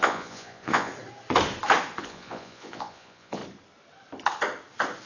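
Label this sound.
table tennis ball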